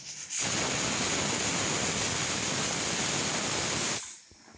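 Pressure cooker whistle: steam jets out past the lifted weight valve in a loud, steady hiss with a high edge for about three and a half seconds, then cuts off suddenly. This is the cooker venting at full pressure, one of the whistles counted to time the cooking.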